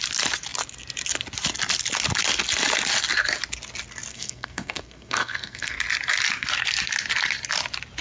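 Hands handling toy packaging: clicks and crackles from a hard plastic toy pumpkin, a sharp click about five seconds in, then a small yellow plastic blind-bag wrapper crinkling as it is worked open.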